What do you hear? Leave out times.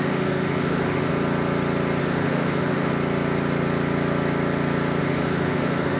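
Pressure washer's small engine running steadily, with the hiss of the wand's water jet on the concrete sidewalk.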